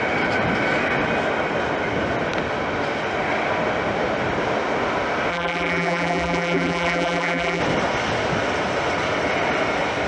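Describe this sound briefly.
A train passing: a steady rolling noise that swells slightly a few times, with a couple of faint clicks.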